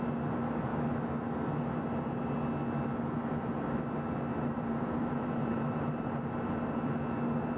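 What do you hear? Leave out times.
Airliner cabin noise in an Airbus A320-214 in flight: the steady, unchanging drone of its CFM56 turbofan engines and the airflow, with a low hum and a faint high whine running under it.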